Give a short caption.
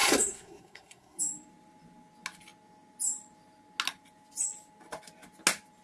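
Kitchen handling noises: scattered clicks and knocks of plastic containers and dishes, with several brief shaking sounds as spice powder is sprinkled from a plastic container over a faint steady hum.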